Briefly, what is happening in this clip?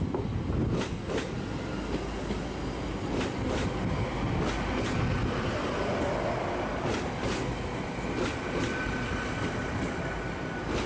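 Great Western Railway Hitachi bi-mode Intercity Express Train running on its diesel engines as it pulls out and passes close by, its wheels clicking over rail joints.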